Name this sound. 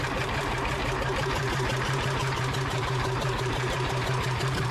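boat engine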